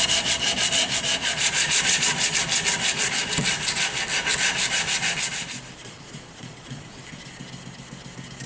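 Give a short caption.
Bench grinder's wheel running with a steady motor hum as a small steel blade part is held against it.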